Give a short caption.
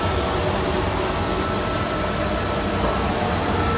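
AC Horn Bauer 322 dry nut roaster running with its gas burner lit: a steady, deep rumble of the burner and its air/mix blower.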